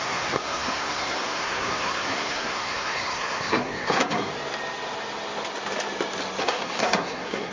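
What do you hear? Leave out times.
DaDee Scorpion full-eject side-loader garbage truck running its hydraulics to cycle the packer panel through the hopper.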